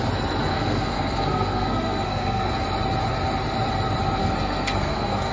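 Slurpee frozen-drink machine running: a steady mechanical hum with a constant whine. A light click about four and a half seconds in.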